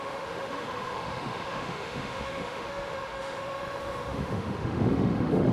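Škoda ForCity Smart Artic tram standing at a stop, its onboard equipment humming with a steady high whine over hiss. From about four seconds in, wind buffets the microphone.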